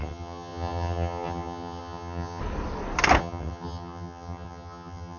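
City street ambience: a steady low rumble of traffic, with one short, sharp sound about three seconds in, a squeak or clatter that drops quickly in pitch.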